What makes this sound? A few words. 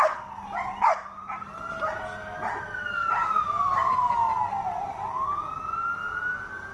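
dog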